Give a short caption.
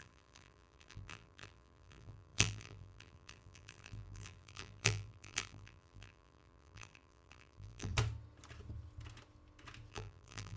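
Hand work on a Simson M531 engine's aluminium crankcase: a spanner and loose metal parts clicking, tapping and clinking against the case and the workbench in scattered sharp ticks, with a handful of louder clinks, over a faint steady hum.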